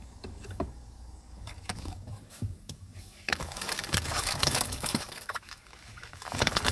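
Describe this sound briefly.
Handling sounds in a car interior: several loud bursts of rustling and clattering with sharp knocks.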